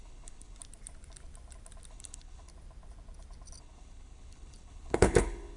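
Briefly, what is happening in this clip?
Light, rapid clicking and ticking of a small hex driver and plastic and metal parts being handled on an RC crawler's transmission and slipper-clutch shaft.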